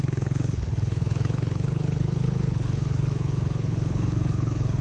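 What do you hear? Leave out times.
A 2016 Honda Rubicon ATV's engine running steadily at low speed as it crawls through shallow muddy water.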